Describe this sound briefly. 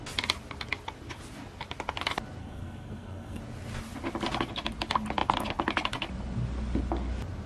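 Thin metal rod stirring epoxy resin in a clear plastic mixing cup, ticking rapidly against the cup's wall in two spells.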